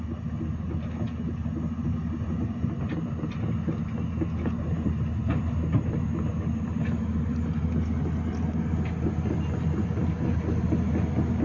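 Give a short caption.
Hyundai Robex 215 excavator's diesel engine running steadily under load, with a dense, fast clatter over its hum.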